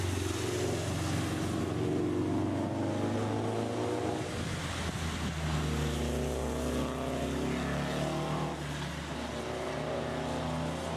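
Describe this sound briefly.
Cars driving past one after another on a wet race track, their engines rising in pitch as they accelerate, over the hiss of tyres on standing water.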